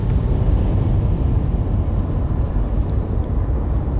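Wind buffeting the camera microphone: a steady low rumble with no clear pitch.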